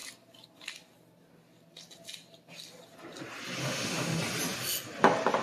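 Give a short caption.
Hand-twisted salt grinder being turned over a plate of vegetables: a run of small dry clicks.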